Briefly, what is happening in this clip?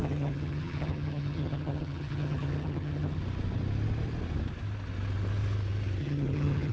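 BMW R1200RT boxer-twin engine on the move, its note rising and falling over and over as the bike accelerates and changes gear.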